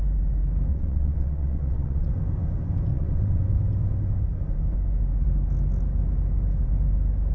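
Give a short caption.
Volvo FH truck driving slowly, heard from inside the cab: a steady low engine and road drone.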